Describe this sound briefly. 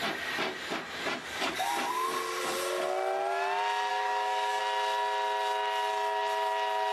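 Steam locomotive working steadily with a regular beat of exhaust chuffs.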